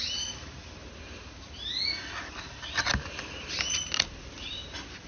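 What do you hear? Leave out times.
A bird chirping over and over, a dozen or so short calls that sweep up in pitch and level off. Several sharp clicks and taps from stiff cards being handled and set down.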